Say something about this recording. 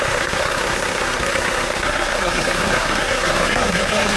Cold start of old diesel car
Cold Startup of an old Ford Transit Diesel Van. The engine turns over very reluctantly and gives out it's telltale belt-screeching sound after startup before it drives off.
Recorded in PCM Stereo with a Zoom H1n field recorder.
motor, screeching, car, cold, van, dead, vroom, rattle, automobile, ford, belt, vehicle, diesel, battery, drive, engine, start, old, driving